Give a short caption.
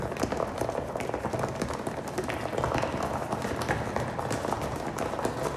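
Footsteps of a large crowd on a hard floor, many steps running together into a dense, continuous patter with occasional sharper taps.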